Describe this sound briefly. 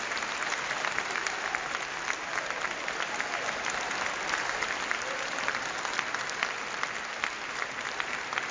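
Audience applauding, a dense, steady clapping that keeps going without a break.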